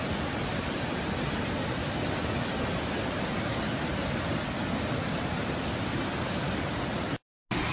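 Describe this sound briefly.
Muddy floodwater rushing in a torrent down a street: a loud, steady rush of water.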